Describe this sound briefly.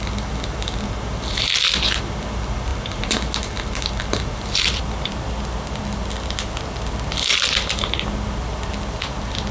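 A plastic piping bag of chocolate whipped cream crinkling and rustling as it is squeezed to pipe rosettes.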